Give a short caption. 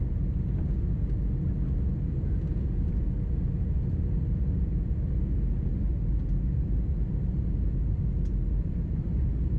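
Steady in-flight cabin noise of an Airbus A319-100: a low, even rush of engines and airflow.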